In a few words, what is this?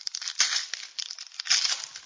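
foil wrapper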